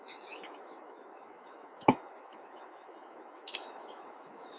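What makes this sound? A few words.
footsteps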